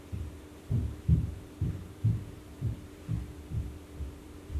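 Watercolour brush dabbing and stroking on taped-down paper, heard as soft low thumps about twice a second through the drawing board, over a steady electrical hum.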